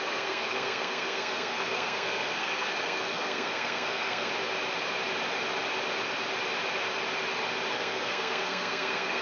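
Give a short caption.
A wall-mounted air conditioner running: a steady whir and hiss with a faint, constant high whine.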